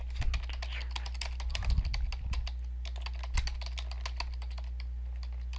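Fast typing on a computer keyboard: a quick, continuous run of key clicks, over a steady low hum.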